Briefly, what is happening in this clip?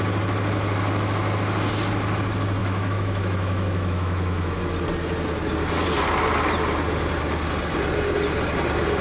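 Ural truck engine running steadily under way on a rough dirt road, heard from inside the cab.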